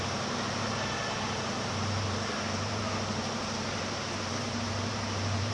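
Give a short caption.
InterCity 125 High Speed Train running past, its diesel power car droning steadily with a low hum.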